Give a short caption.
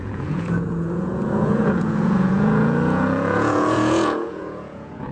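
Cars accelerating hard one after another, loud throughout. Their engines rev up in repeated climbing runs, each broken off by a drop in pitch at a gear change.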